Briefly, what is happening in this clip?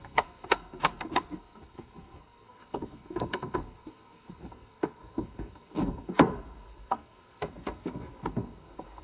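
Honeybees buzzing around an opened colony inside a house wall, with irregular knocks, clicks and scrapes from hands working at the boards and comb.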